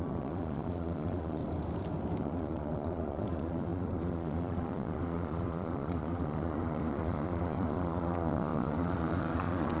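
Steady low rumbling outdoor background noise, growing slightly louder near the end.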